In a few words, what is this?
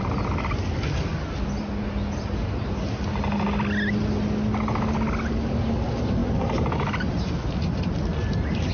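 capybara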